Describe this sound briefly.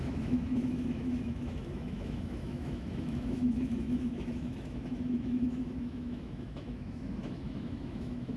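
A diesel-electric locomotive hauling a passenger train into a station.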